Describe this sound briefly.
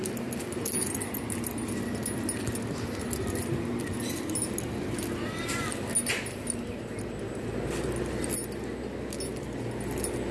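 Jingling and clicking of small carried items as someone walks, over a steady background hum.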